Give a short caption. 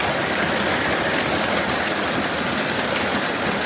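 Lionel model train rolling over a trestle: a steady whirring rumble of wheels on the track.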